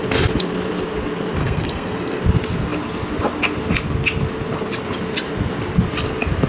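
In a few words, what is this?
eating noodles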